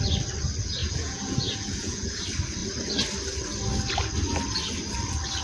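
Water running and trickling steadily at a small pond's outflow, with short high chirps of birds repeating every half second or so.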